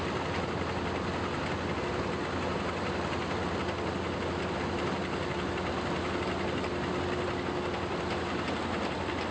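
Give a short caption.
Cheetah compact tracked rice combine harvester running while cutting rice: an even, unbroken machine noise of engine and working machinery, with a steady hum.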